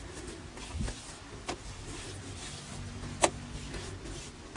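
Stones knocking against each other as a flat stone slab is set and adjusted on upright stone supports: a sharp knock just after the start and a louder one about three and a half seconds in, with a couple of softer taps between.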